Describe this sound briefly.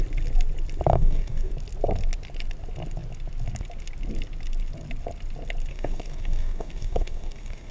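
Underwater ambience heard through a GoPro's waterproof housing: muffled water movement with many faint scattered clicks and crackles. A few louder low swishes stand out.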